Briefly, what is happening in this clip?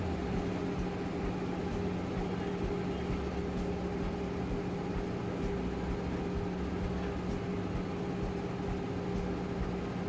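A steady machine hum at a constant low pitch, unchanging throughout.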